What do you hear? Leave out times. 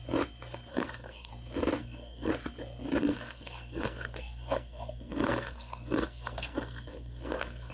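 Ice being bitten and chewed close to the microphone.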